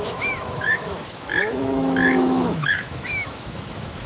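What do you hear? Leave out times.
Animal calls.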